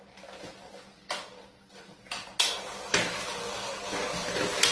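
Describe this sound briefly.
Electric hand mixer beating ricotta with eggs and sugar in a plastic bowl. A few sharp clicks come first.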